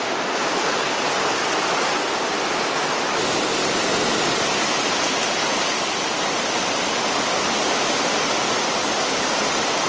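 River rapids rushing loudly and steadily, a dense white-water roar of churning, foaming water.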